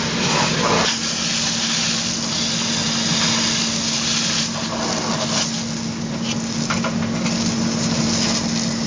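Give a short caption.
Steady hiss of fire-hose water and steam on a burning fibreglass boat, over a constant mechanical hum.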